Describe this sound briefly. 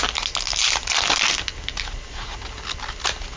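Packaging being torn open and crinkled by hand.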